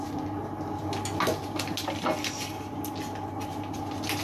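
A few light clicks and taps of a spice container and spoon being handled while masala powder is added to the pot, over a steady low hum.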